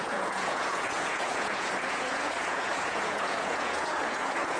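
Audience applauding: a crowd's clapping that breaks out suddenly and holds steady.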